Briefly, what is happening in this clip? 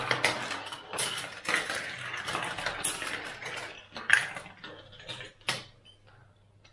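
Steel marbles rolling and clattering through a GraviTrax Pro plastic marble run: a dense stream of small irregular clicks and rattles.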